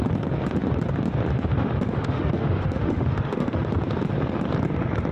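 Aerial fireworks in a dense barrage: many shells bursting at once, giving a continuous mass of bangs and crackling.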